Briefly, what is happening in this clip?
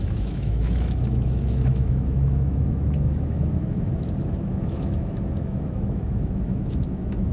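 Steady low rumble of a car's engine and tyres heard from inside the cabin while driving slowly, with a few faint clicks.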